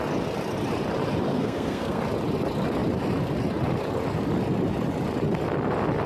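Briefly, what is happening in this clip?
Gusty wind buffeting the microphone over the running diesel engine of a semi truck.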